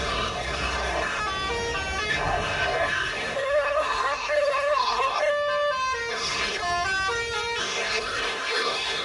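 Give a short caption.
Telolet multi-tone bus horn, a Basuri V3, playing a long tune of several horn notes at once that keep stepping up and down in pitch. Loud and continuous.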